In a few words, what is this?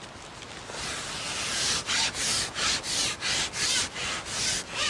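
fishing pole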